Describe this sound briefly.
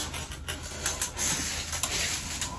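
Handling noise at a MIG welder.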